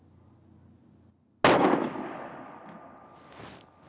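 A single rifle shot from a .308 Win Sako S20 Hunter firing a 150-grain copper load, about one and a half seconds in. The report starts suddenly and rings out over about two seconds, with a short sharper noise near the end.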